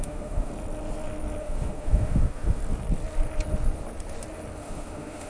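Electric bicycle riding along, with a steady faint whine under wind buffeting the microphone in low gusts, strongest at the very start and again about two seconds in.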